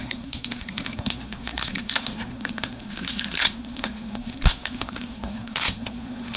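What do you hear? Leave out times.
Adhesive tape being peeled by fingertips off a laptop LCD's ribbon-cable connector: a run of small crackles and sticky tearing rasps.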